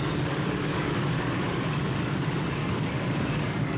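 Steady street traffic noise, a continuous low hum of passing motorbike traffic without any single vehicle standing out.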